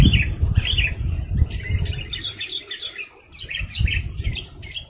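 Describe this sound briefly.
Sooty-headed bulbuls (kutilang) chirping and calling over and over.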